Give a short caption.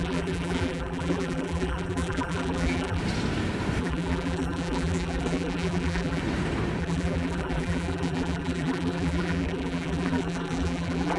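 Freight train of open-top hopper cars rolling steadily past close by: a continuous heavy rumble of wheels on rail, with scattered clicks and knocks as the wheels pass over the track.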